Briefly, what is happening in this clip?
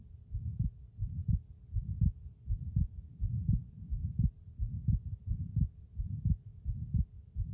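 Stethoscope recording of a heartbeat with an atrial septal defect (ASD): low thumping lub-dub beats repeating steadily at about 85 a minute, over a faint steady hum.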